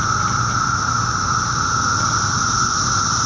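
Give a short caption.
A loud chorus of Brood II periodical cicadas singing: a steady din at two pitches, a lower buzz and a higher one.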